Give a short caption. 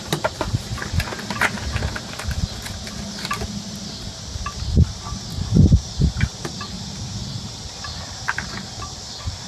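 Paper prize packets and cardboard Cracker Jack boxes being handled and peeled open: scattered rustling and crinkling.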